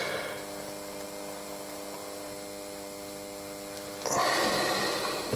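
Low steady electrical mains hum, close to silence. About four seconds in, a brief noisy rustle rises and fades over about a second.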